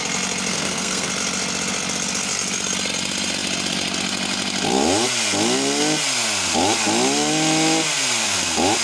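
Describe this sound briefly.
Old Husqvarna two-stroke chainsaw, thought to be a 162SE, idling with the choke off and blipped through quick revs in three bunches.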